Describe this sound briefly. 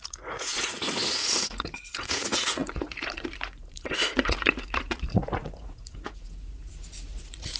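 Close-miked chewing of braised chicken in a creamy rosé sauce (rosé jjimdak).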